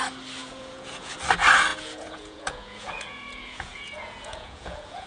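Knife slicing through raw beef chuck on a wooden cutting board: two sawing cuts, about a second and a half apart.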